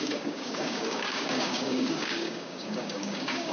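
Sheets of paper rustling as they are handled and shuffled, in several short bursts, over a soft low murmur.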